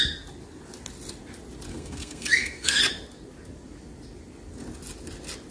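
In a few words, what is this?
cockatiel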